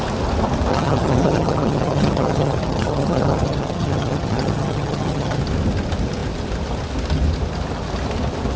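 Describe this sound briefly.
Rain falling steadily with thunder rumbling low underneath.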